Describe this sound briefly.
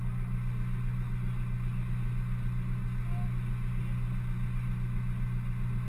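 Honda Civic Type R FN2's 2.0-litre four-cylinder engine idling steadily while the car stands still.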